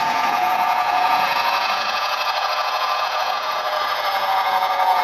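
HO scale model train running steadily along the track: an even rasping rumble of the wheels on the rails, with a faint whine from the locomotive's motor.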